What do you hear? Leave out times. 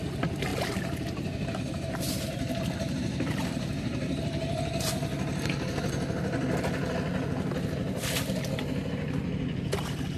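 Wet mud squelching and muddy water sloshing as a person works by hand and foot in a flooded pit, with scattered sharp slaps and splashes over a steady low hum.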